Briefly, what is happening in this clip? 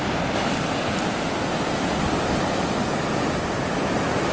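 Heavy surf breaking and rushing on a beach, mixed with strong wind buffeting the microphone in a continuous loud roar.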